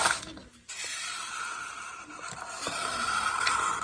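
Felt-tip marker rubbing on paper as ovals are traced over: faint scratching strokes, with a louder stroke in the first half-second and the strokes growing a little louder near the end.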